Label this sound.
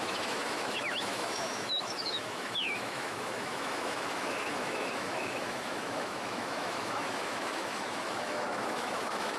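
waves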